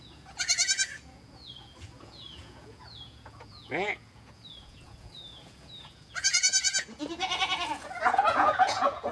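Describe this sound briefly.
A young goat kid bleating in short, wavering calls, against a bird chirping repeatedly in the background and chickens clucking.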